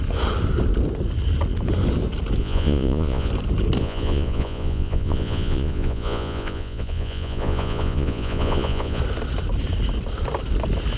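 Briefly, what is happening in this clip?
Mountain bike descending a rough trail at speed: a dense rumble of wind buffeting the mic and tyres running over the ground, broken by frequent rattles and knocks from the bike.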